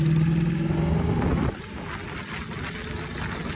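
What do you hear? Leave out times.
Modified Ducati V4 superbike's engine pulling under steady throttle, its note rising slightly in pitch.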